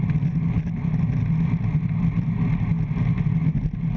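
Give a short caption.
Loud, steady low rumble of wind and road vibration on a handlebar-mounted GoPro Hero 3+ on a road bike riding at race speed.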